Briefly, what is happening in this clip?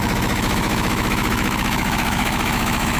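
Two-cylinder diesel engine running steadily as a generator set, with an even, continuous firing beat.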